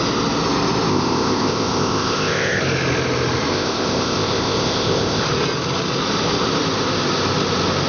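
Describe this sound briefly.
Force Sanman 5000 tractor's diesel engine straining under load, dug in while pulling a heavily loaded trolley of soil through soft dirt.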